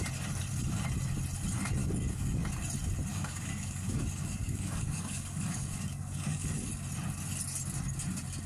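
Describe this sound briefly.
Tractor engine running steadily while driving a small square hay baler through the field.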